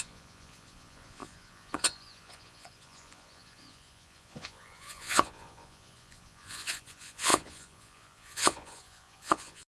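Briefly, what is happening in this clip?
Cleaver slicing lemongrass stalks on a wooden chopping block.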